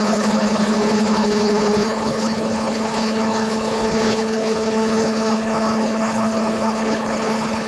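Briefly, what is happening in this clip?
Plus Mill S5 five-axis dental milling machine running, its spindle whining steadily with several held tones as a thin end mill cuts a zirconia disc.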